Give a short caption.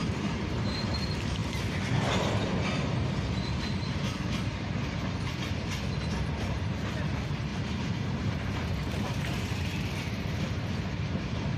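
Covered goods wagons of a long freight train rolling past at close range: steel wheels running steadily on the rails.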